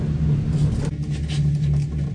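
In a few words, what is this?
gondola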